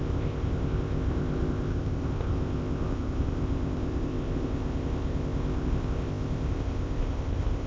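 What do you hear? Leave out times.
Harley-Davidson Heritage Softail's V-twin engine pulling under open throttle as the motorcycle accelerates toward about 120 km/h, its pitch climbing slowly.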